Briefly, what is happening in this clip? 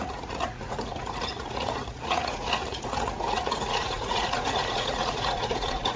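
Wire whisk beating flour, milk, egg and oil into batter in a glass bowl: fast rhythmic clicking of the wires against the glass with a wet stirring sound.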